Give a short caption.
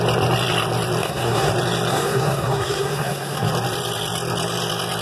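Scroll saw running steadily, its blade cutting walnut fretwork with a low hum.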